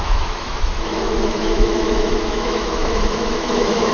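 A bee buzzing in flight, a steady hum that grows stronger about a second in, over a low rumble on the microphone.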